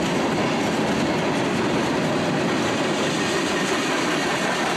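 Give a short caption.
Freight train's covered hoppers and tank cars rolling past, steel wheels running on the rails in a loud, steady rumble.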